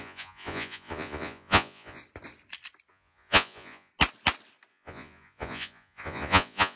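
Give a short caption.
Handgun shots fired in rapid strings, often in quick pairs.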